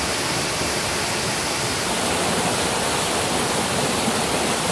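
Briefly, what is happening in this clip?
Mountain stream and small waterfall rushing over boulders into a pool.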